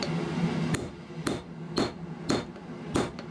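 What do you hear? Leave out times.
Hammer striking a handled top tool set on a red-hot wrought iron bar on the anvil.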